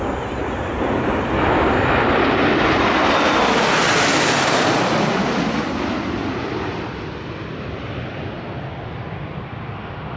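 A formation of nine small jet trainers, the Snowbirds' CT-114 Tutors, passing overhead. Their jet noise builds, is loudest about three and a half seconds in, then fades away over the next few seconds.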